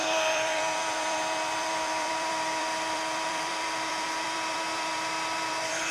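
Embossing heat tool running, a steady fan whine that winds down in pitch as it is switched off at the very end.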